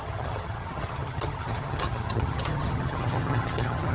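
Racing harness and helmet buckles clicking and jingling as a driver straps into a race car seat, with three sharp clicks. Underneath, a low engine rumble swells in the middle.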